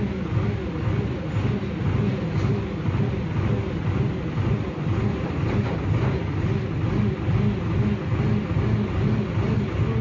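Diesel engine of a pick-and-carry hydra crane running steadily under load, powering the hydraulics while a heavy hydraulic press hangs from the hook.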